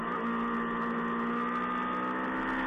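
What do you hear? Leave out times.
Honda Fireblade's inline-four engine running at high revs at speed.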